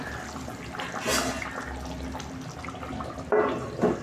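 Curry gravy simmering in a pan with a soft bubbling. About three and a half seconds in, a stainless steel plate is set over the pan as a lid with a sharp metallic clank, followed by a smaller knock.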